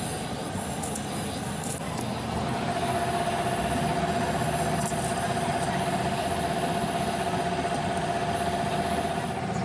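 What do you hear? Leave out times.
Steady machine running.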